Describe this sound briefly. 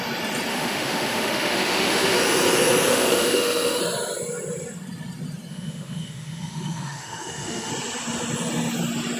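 Passenger train running past along the platform: a steady rush of wheels on rails and passing coaches.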